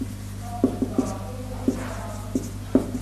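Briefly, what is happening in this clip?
Marker pen writing on a whiteboard: a string of short, sharp taps and strokes as the letters are written, over a steady low electrical hum.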